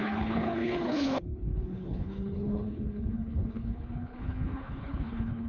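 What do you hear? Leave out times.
BMW M4 GT3's twin-turbo inline-six race engine accelerating hard.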